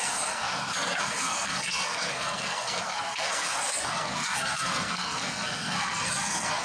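Small square hay baling rig working: a Fendt 720 Vario tractor pulling a Kayhan Ertugrul KE520 small square baler and a Bale Baron 4245T bale bundler. The machinery gives a steady mechanical clatter with sharp metallic clinks and knocks, irregularly about once a second.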